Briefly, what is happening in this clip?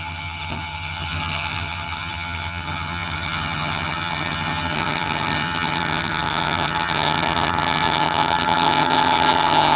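Massey Ferguson 375 tractor's diesel engine running under load as it pushes soil with its front blade, growing steadily louder as it comes closer.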